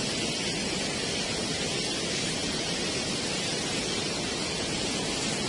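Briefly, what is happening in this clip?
Muddy river floodwater rushing through the sluice gates of a headworks: a steady, loud rush of turbulent water.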